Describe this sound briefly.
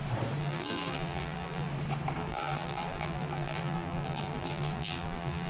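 Hard plastic parts of a roller handpiece clicking, scraping and knocking as its plastic cover is taken off.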